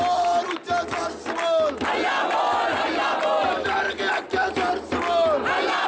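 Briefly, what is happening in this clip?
A crowd of people shouting and chanting, many voices overlapping at once.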